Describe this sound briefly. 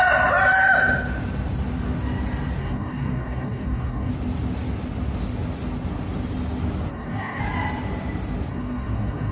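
Insects trilling steadily in a high, fast-pulsing drone.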